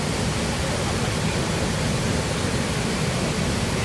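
Athirappilly Falls in monsoon flood: a wide torrent of muddy water plunging over the cliff, making a loud, steady rushing noise with no let-up.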